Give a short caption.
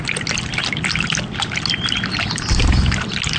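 Small bird-bath fountain trickling steadily, water spilling over a stone basin with a constant crackly splashing.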